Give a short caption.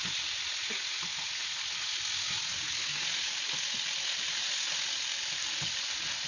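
Chicken pieces frying in hot oil in a pan: a steady sizzle with scattered small crackling pops. The chicken is being browned for colour, not yet cooked through.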